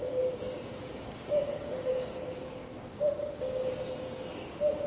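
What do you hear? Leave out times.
Forest birds calling and singing over a steady background hiss.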